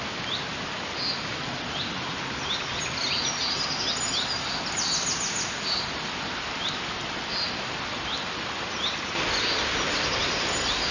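Steady rush of a small forest waterfall and stream, with birds calling over it: short chirps every second or so and a quick trill a few times. The rushing noise gets louder about nine seconds in.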